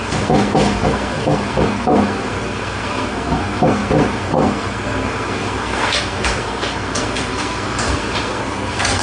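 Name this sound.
knocks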